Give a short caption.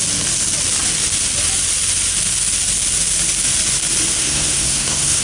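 Beef, shrimp and mushrooms sizzling on a round tabletop barbecue grill plate.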